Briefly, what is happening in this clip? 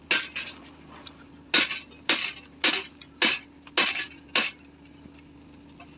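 Hand hammer striking hot iron rods on a steel anvil.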